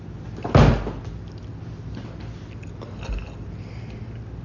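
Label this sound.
drinking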